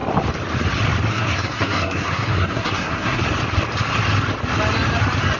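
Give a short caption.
Wind buffeting the microphone over choppy sea, with the low, uneven rumble of an outrigger boat's engine underneath.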